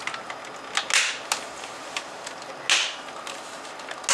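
Plastic screen bezel of a Samsung R480 laptop being pried off by hand, its retaining clips snapping loose in sharp clicks: three loud snaps about a second and a half apart, with a few smaller clicks between them.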